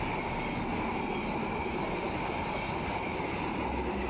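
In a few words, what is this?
railroad crossing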